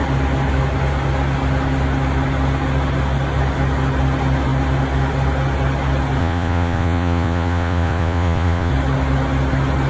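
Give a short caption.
Diesel being pumped at high flow into a semi truck's tank: a steady low mechanical hum with a few held tones.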